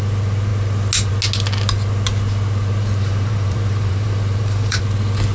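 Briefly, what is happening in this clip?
Sharp clicks of wire snips cutting the excess legs off newly soldered capacitors on a VCR power-supply board.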